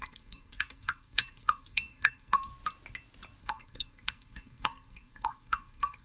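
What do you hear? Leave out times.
Water dripping.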